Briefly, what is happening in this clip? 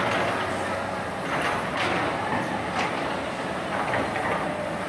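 Komatsu PC200 hydraulic excavator working: diesel engine running steadily.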